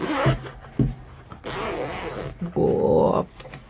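Zipper on a fabric-covered hard carrying case being run open in rasping pulls, with a sharp click about a second in. A short low vocal sound comes about three seconds in.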